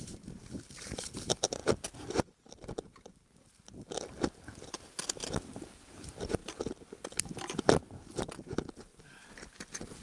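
Close crunching and scraping of snow and rock under a climber's boots and gloved hands, in irregular bursts, with a short lull about two and a half seconds in.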